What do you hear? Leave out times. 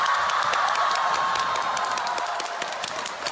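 Live theatre audience applauding and cheering, with many voices calling out and laughing over dense clapping.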